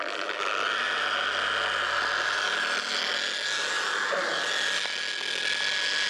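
Corded Draper Storm Force dual action polisher switched on and running steadily with a whine, its pad buffing polish into a car's paintwork.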